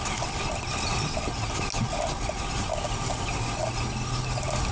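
Soft, irregular taps and clicks of raw potato slices being laid one by one into a glass baking dish, with one sharper click about two seconds in.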